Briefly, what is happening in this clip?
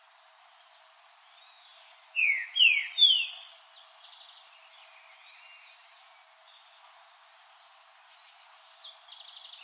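Green-winged saltator singing.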